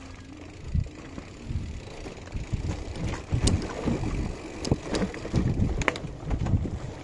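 Wind buffeting the microphone while riding a bicycle, getting stronger after about two seconds, with scattered sharp clicks and rattles.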